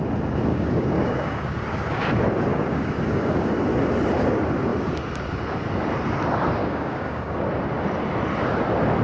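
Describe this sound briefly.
Steady wind noise buffeting the microphone while riding a moving vehicle, with the engine and road noise underneath.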